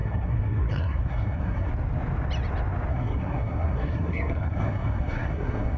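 Birds calling in short arched notes, about half a dozen times, over a steady low rumble.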